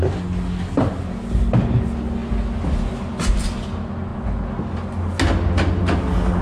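A series of uneven knocks and clicks, a dozen or so, several close together around the middle and toward the end, over a steady low hum.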